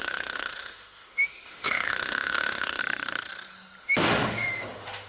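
A man snoring in bed: two long, rasping, fluttering snores, each followed by a short whistling breath. About three and a half seconds in, a sudden loud burst that dies away over about a second.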